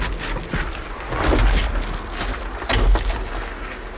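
A person climbing into an excavator cab and sitting down: shuffling and rustling of the plastic wrapping on the seat, with a sharp knock about three seconds in.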